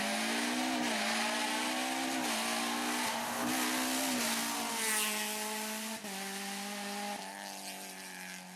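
BMW 120d rally car's four-cylinder turbodiesel engine pulling hard as the car approaches, its pitch rising and dropping again and again with throttle and gear changes. It sweeps past a little after halfway and then fades as it drives away.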